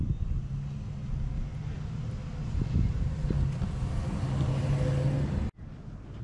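Low, steady engine rumble of a running motor vehicle, growing louder and then cut off abruptly about five seconds in, with a few faint clicks from a caulking gun.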